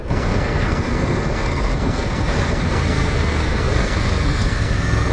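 Steady wind rush and road noise with a Yamaha Tracer 700's parallel-twin engine running underneath while riding, picked up by the camera's own microphone because the helmet mic has been knocked out. The sound sets in abruptly just after the start.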